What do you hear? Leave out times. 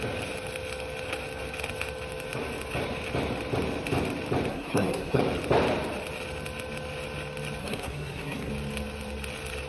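Stick-welding (SMAW) arc from a 2.6 mm LB52-18 low-hydrogen electrode at 100–120 A, crackling and hissing steadily while laying a vertical fill pass.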